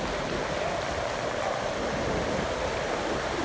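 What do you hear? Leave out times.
Steady rush of river water running over rocky rapids.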